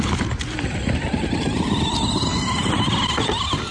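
Large 1/5-scale R/C Grave Digger monster truck with giant foam tires driving over grass, leaves and sidewalk, making an uneven rustling clatter. A couple of sharp knocks come about three and a half seconds in as it runs into a smaller R/C truck.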